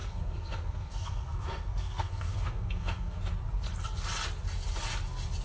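Crunching and chewing of yellow-flavoured shaved, crushed ice held to the mouth: irregular crackling bites, thickest about four seconds in, over a steady low rumble.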